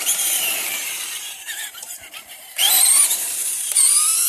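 Traxxas Slash RC truck's electric motor and drivetrain whining at speed on asphalt; the high whine falls in pitch as the truck goes by, then rises sharply again in two throttle bursts, about three and four seconds in.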